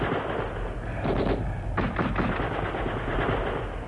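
Rapid, continuous machine-gun fire, a dense rattle of shots with louder bursts about a second in and again about two seconds in, over a low steady rumble.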